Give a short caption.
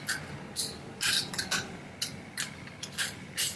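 A lobster claw's hard shell being snipped and cracked open with kitchen scissors: about a dozen short, sharp clicks and cracks at an irregular pace.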